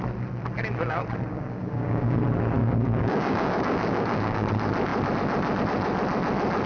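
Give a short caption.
Ship's anti-aircraft guns firing in an old film soundtrack.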